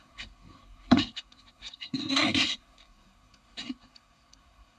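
Handling noise: a few light knocks and clicks, the loudest about a second in, and a brief rubbing scrape about two seconds in.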